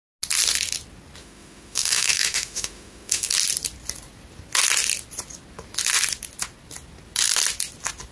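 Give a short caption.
Dried clay figure being bent and broken apart by hand.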